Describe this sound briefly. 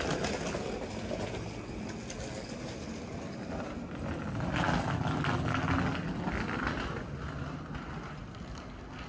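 Electric train at the station: a motor whine that slowly falls in pitch as the train slows.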